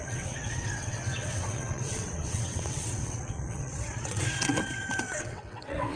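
Rural outdoor ambience: birds chirping and calling in short, scattered notes over a steady low rumble and a thin, steady high hum.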